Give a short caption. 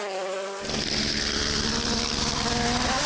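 Rally cars on a gravel stage, driven at full throttle, in four short takes with abrupt cuts between them. The engine pitch climbs and drops repeatedly through hard revving and gear changes as each car approaches and passes.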